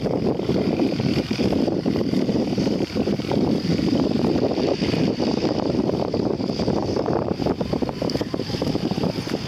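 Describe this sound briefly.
Wind buffeting the microphone in uneven gusts, with a thin steady high hiss above it.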